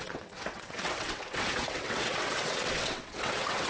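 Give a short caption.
Plastic bag of potato and vegetable mix crinkling as it is handled and shaken out over a saucepan, with pieces dropping into the pan, a dense rustle broken by sharp clicks.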